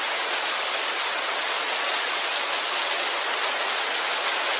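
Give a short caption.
Steady rain falling, an even hiss of many fine drops with no let-up and little low rumble.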